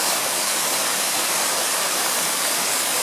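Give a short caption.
Mountain stream cascading down a small waterfall and over boulders.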